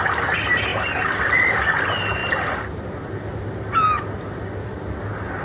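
Recorded birdsong from the built-in nature-sound track of an ultrasonic aroma diffuser, played through its small speaker: several short chirps and whistled glides over a steady hiss, with one more chirp about three and a half seconds in.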